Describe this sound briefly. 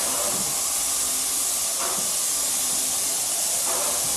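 Paint spray gun spraying primer in a steady, loud hiss.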